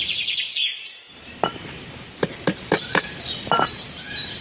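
About six sharp knocks, irregularly spaced, starting about one and a half seconds in. Birds chirp at the start and again near the end.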